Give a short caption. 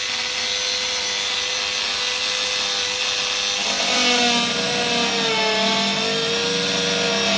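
Dremel rotary tool with a cutoff wheel, whining at high speed as it cuts through the acrylic canopy of an RV-8 kit aircraft. Its pitch dips and recovers several times as the wheel bites into the plastic.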